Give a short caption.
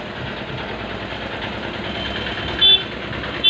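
Steady vehicle engine noise of passing traffic.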